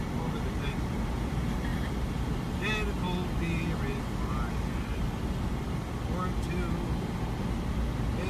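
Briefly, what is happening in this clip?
Inside a moving car on a wet road: a steady low hum and tyre noise, with short bursts of voices now and then.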